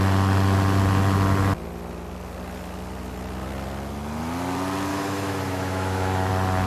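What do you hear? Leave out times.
Paramotor engine and propeller running steadily at cruise power in flight.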